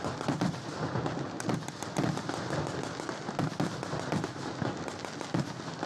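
Ground-launched fireworks firing in rapid succession: a dense, irregular crackle of pops with louder bangs about once a second.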